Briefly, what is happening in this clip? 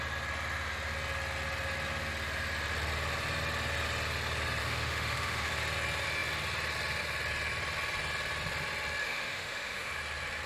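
SAME Laser 90 tractor's diesel engine running steadily as it pulls a spring-tine cultivator through ploughed soil, with a steady high whine over the engine hum.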